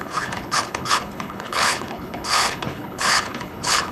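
Flat reed lashing strand being drawn through and rubbing against the reed rims of a basket: a run of about six short swishes.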